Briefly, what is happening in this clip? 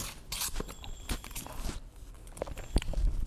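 Close-miked eating sounds: chewing with wet mouth clicks, and a fork clicking against a plastic food tray, as a series of irregular short snaps.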